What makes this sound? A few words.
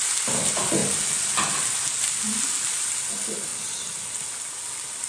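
frying food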